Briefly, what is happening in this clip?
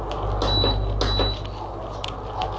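A spatula stirring and scraping a thick, sticky kummayam batter of roasted lentil-rice flour, jaggery water and ghee in a nonstick kadai, with many small ticks of the spatula against the pan.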